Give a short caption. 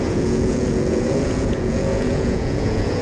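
Dirt Super Late Model's V8 racing engine heard from inside the cockpit, running hard under racing load.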